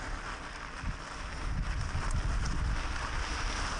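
Wind buffeting the microphone of a bike-mounted camera, with the tyres of a mountain bike rolling and crunching over a loose gravel and dirt trail.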